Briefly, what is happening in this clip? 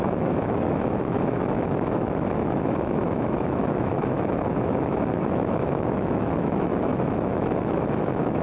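Steady rush of airflow and engine noise from a Quest Kodiak's turboprop in flight, heard through a camera mounted outside on the wing with wind buffeting the microphone.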